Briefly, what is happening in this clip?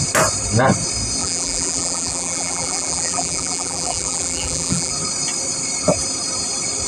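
Hand hammer forging a chisel (tatah) on a small round steel anvil.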